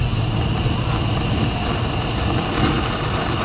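Handheld propane torch burning steadily, its flame heating a seized locking nut on a radial drill press, with gusty wind rumbling on the microphone.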